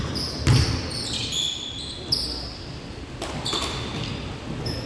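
Basketball bouncing on the court during play, with several short high squeaks, typical of sneakers on a gym floor.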